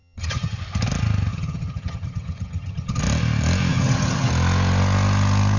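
Royal Enfield Himalayan's 411 cc single-cylinder engine starts with short, uneven blips of the throttle. From about three seconds in it is revved high and held there while the rear knobby tyre spins on the loose dirt. The sound cuts off abruptly just before the end.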